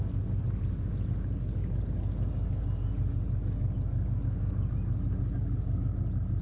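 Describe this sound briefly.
Boat's outboard motor running steadily and loudly.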